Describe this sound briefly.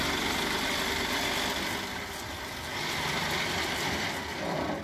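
Drum concrete mixer running with a steady low hum, churning its cement and gravel mix.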